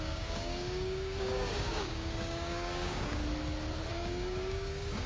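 Sport motorcycle engine accelerating hard. Its note climbs steadily and drops back twice, about one and a half and three seconds in, as it shifts up through the gears.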